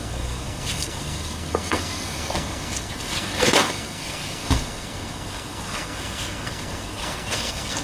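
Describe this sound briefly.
Small metal parts of a Hi-Capa 3.8 airsoft pistol clicking and being set down on a wooden table.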